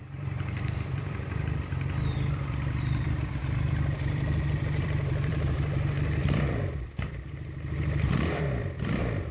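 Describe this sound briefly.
Hunter Outlaw 400 (Regal Raptor Spyder 350) cruiser motorcycle running on its standard exhaust, idling steadily.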